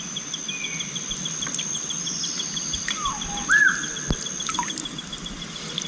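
Gill net being hauled by hand into a wooden canoe, with light dripping of water off the mesh, under a steady high-pitched pulsing trill. A short gliding call comes about three and a half seconds in, followed by a single sharp knock.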